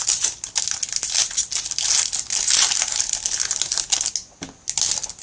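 Trading-card pack wrappers crinkling and crackling as they are handled and crumpled. The dense crackle lasts about four and a half seconds, then there is a brief pause and one short last burst.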